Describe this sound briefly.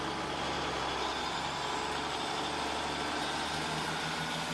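Northern Rail diesel multiple unit's underfloor engines working hard as the train pulls out, with a high whine climbing in pitch.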